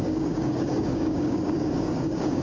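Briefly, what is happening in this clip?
Steady cabin noise inside a Boeing 757 airliner in flight: the jet engines' drone and rushing airflow, with a steady hum, unchanging throughout.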